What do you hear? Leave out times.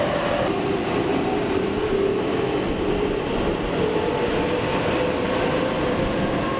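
Underground electric commuter train on the Keihan Main Line, heard from inside the car.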